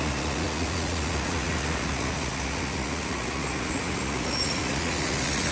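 TCDD DE 24325 diesel-electric locomotive's engine running steadily while the locomotive stands, a constant low hum, mixed with road traffic noise.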